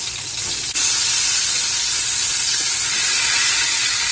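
Marinated chicken leg quarters sizzling as they fry in a little cooking oil in a frying pan while being turned over with tongs. The sizzle gets louder about a second in and then holds steady.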